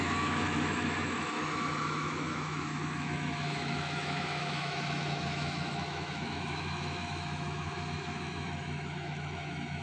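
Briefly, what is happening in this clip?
A construction machine's engine running steadily, heard from its cab, with a steady low drone and a constant whine above it.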